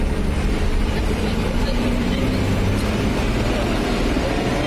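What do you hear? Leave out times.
Steady engine drone and road noise of a moving vehicle, heard from on board.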